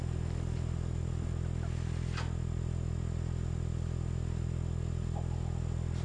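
A steady low rumble that neither rises nor falls, with a single sharp click about two and a half seconds in.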